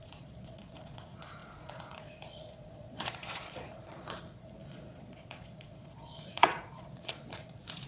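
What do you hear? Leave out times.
Plastic piping bag crinkling as it is squeezed to pipe whipped cream onto a cake. A handful of sharp clicks and taps are scattered through, over a faint steady hum.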